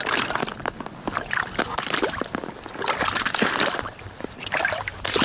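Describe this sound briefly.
Rubber boots wading through a water-filled, muddy tractor rut.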